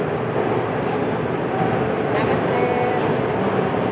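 Steady running noise of a bus at close range in a bus terminal, with faint voices in the background.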